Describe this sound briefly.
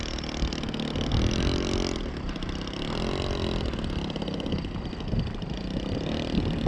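Unmuffled Saito FG-21 single-cylinder four-stroke petrol engine on a radio-controlled model Cub running at low throttle, with several brief bursts of throttle.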